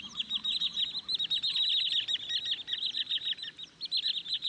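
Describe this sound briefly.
Wood sandpiper calling in bursts of quick, repeated rising-and-falling piping notes.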